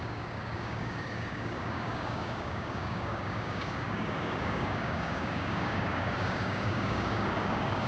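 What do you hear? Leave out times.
Freight train pulling away down the line.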